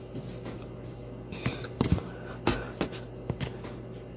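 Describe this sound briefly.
A kitchen oven running with a steady low hum, with scattered short clicks and knocks.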